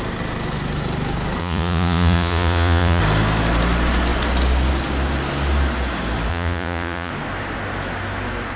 Berlin: Vermessungspunkt Maybachufer / Bürknerstraße - Klangvermessung Kreuzkölln ::: 19.02.2011 ::: 03:44
Berlin, Germany, 19 February 2011